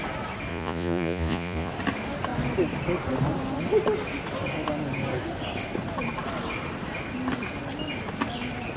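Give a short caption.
Insects singing: one steady, high, unbroken drone.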